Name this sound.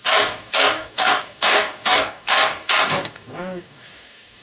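hammer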